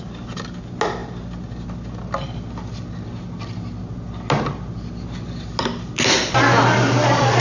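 Plastic meal-prep salad container being handled: a few sharp snaps as the fork is clipped into the lid and the lid's latches are clicked shut, then a louder knock as the container is handled on the wooden table. Near the end a steady room noise with a low hum takes over.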